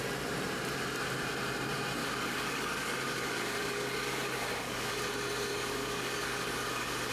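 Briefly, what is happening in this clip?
Steady engine and road hum of a car, heard from inside the cabin, with a low drone and a faint higher whine that comes and goes.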